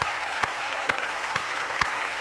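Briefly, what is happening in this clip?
Audience applauding steadily, a dense spread of many hands clapping.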